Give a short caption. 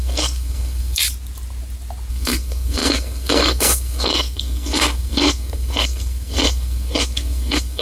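Biting and chewing a Glico Wings J-Cone ice cream in a black wafer cone.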